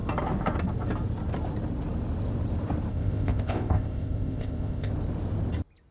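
Truck engine running with a steady low rumble under scattered rattles and knocks. It cuts off suddenly about five and a half seconds in.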